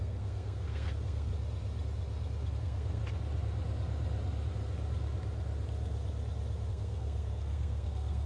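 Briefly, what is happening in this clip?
Supercharged 2010 Camaro SS's 6.2-litre V8, with open headers and dual exhaust, idling with a low, steady drone.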